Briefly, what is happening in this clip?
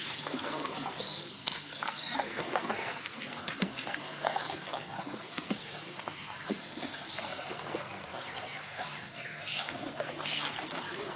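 A wooden paddle dipping and pulling through still water, with soft splashes and drips as a dugout canoe is rowed. A steady high insect buzz runs underneath.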